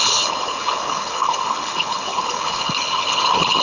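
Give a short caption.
A scuba diver breathing underwater through an open-circuit regulator.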